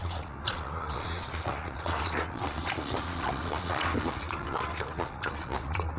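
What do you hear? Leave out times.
Close-miked chewing and lip-smacking of a man eating rice and curry by hand, a dense run of small wet clicks, over a low steady hum.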